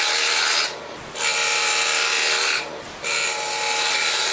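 Turning tool cutting a spinning wood blank on a wood lathe: three passes of shaving noise, split by two short breaks where the tool comes off the work.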